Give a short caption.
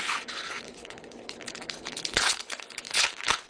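Foil wrapper of a baseball card pack crinkling and tearing as it is opened by hand, in irregular rustling bursts.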